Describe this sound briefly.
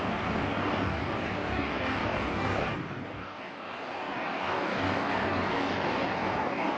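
De Havilland Canada Dash 8 Q400's two Pratt & Whitney PW150A turboprops running at taxi power.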